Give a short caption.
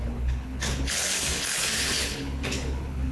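Cordless impact driver running in several short bursts as it backs out the bolts holding the two halves of a Ford 4R100 transmission front pump together.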